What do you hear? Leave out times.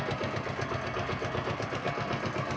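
Engine of a motorized outrigger boat (bangka) running steadily under way, a loud, rapid, even chugging.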